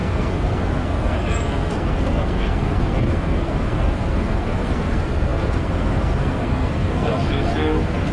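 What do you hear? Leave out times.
Steady low rumble of traffic and idling vehicles along a busy airport departures curb, with indistinct voices mixed in.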